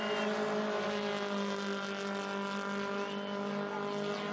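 Fiat 126 race car's engine running hard at an even, steady pitch as the car drives along the course.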